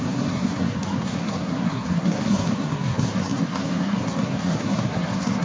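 A group of motorcycle engines idling steadily together.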